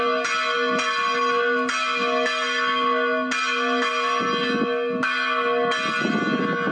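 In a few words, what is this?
church bell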